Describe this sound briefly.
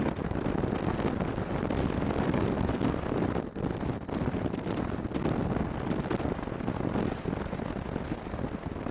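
A snowmobile riding along a snow trail, heard as a dense rushing noise of wind buffeting the microphone over the machine's running.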